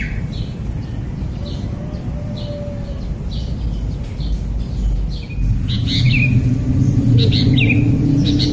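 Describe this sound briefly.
Birds chirping.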